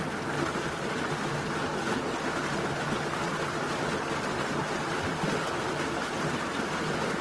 磺港溪, Taipei City, Taiwan - Hot spring water sound
9 November 2012, ~06:00